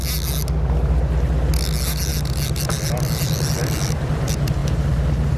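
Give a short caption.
Charter fishing boat's engine running steadily under way, with a low hum and the hiss of wind and water.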